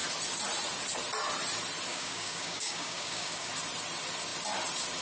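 Medu vadas (urad dal fritters) deep-frying in hot oil in a kadai: a steady sizzle, with about five sharp clicks along the way.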